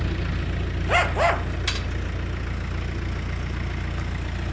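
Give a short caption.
A diesel tractor engine idling steadily.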